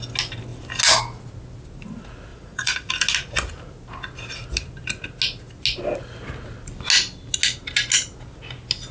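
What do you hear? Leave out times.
Irregular small metallic clicks and taps of a hex key working a screw on the handguard of an ATI Bulldog bullpup shotgun being reassembled, hand tight.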